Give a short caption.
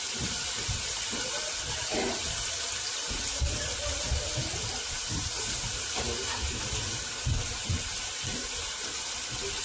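Marinated chicken pieces sizzling on a hot ridged electric grill pan as they are laid down one by one with tongs: a steady hiss with scattered soft knocks of the tongs and meat against the pan.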